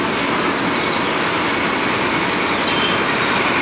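Steady outdoor background noise, an even hiss with a couple of faint clicks in the middle.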